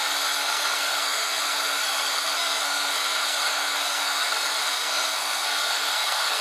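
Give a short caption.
A hot-air soldering tool blows steadily, a loud even hiss with a steady hum underneath.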